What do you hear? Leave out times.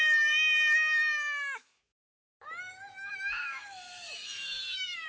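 A cat meowing.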